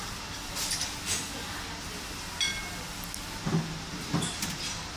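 Filter integrity tester running a bubble point test: a steady low hum with a few sharp clicks, and a short ringing metallic clink about two and a half seconds in.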